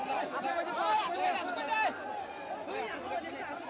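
Dense crowd chatter: many voices talking and calling out at once, overlapping steadily throughout.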